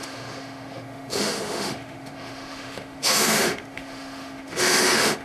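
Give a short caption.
Latex balloon being blown up by mouth.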